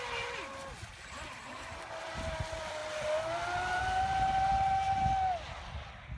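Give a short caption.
Brushless electric motors of radio-controlled speedboats whining. One boat passes close, its whine rising a little in pitch and growing louder.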